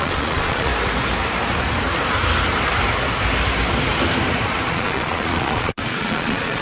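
Model trains running past on the track: a steady rumbling hiss of wheels and motors, the low rumble strongest in the middle. The sound cuts out for an instant about five and a half seconds in.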